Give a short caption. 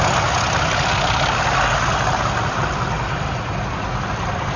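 Class 37 diesel locomotive's English Electric V12 engine working hard under power, its rumble fading steadily as the train pulls away.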